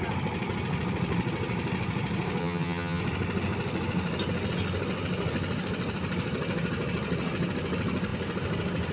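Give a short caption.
Small stationary engine of a power rice thresher running steadily at a constant speed, driving the thresher.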